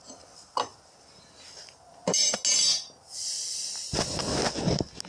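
Handling noise at a workbench: light metallic clinks and knocks as a metal plate and a pencil are handled on a wooden board. A cluster of clinks comes about two seconds in, followed by a couple of seconds of rustling, and there is a sharper knock near the end.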